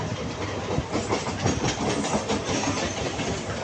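Mumbai suburban electric local train running on the tracks: a steady rumble with the irregular clatter of steel wheels over rail joints, a few sharper knocks about a second in and near the end.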